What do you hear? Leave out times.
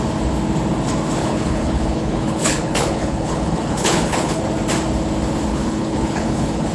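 Concrete mixer truck's diesel engine running at a steady speed, an even hum with no change in pitch, during a concrete pour. A few short sharp knocks are heard over it.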